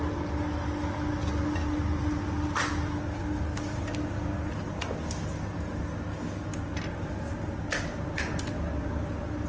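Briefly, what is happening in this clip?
A steady machine hum over a low rumble, with scattered sharp clicks and knocks.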